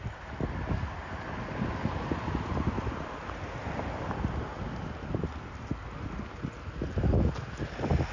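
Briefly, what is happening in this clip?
Outdoor street ambience with road traffic passing.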